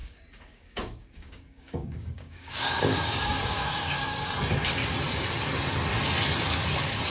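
A few light knocks, then a bathroom sink faucet is turned on about two and a half seconds in, and water runs steadily from the two-handle faucet into the sink with a hand held in the stream.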